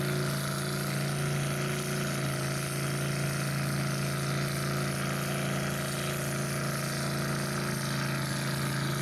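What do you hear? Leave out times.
Lifted Chevrolet square-body mega truck's engine running hard as it drives through a mud pit.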